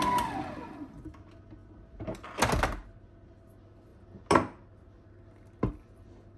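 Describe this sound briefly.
Electric mixer beating cake batter on low speed.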